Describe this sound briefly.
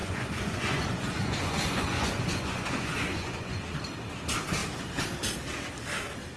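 Freight wagons of a passing train rolling by at close range.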